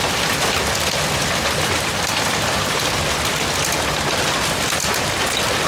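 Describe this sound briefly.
Hail mixed with heavy rain pelting the ground, a steady dense patter of countless small ticks.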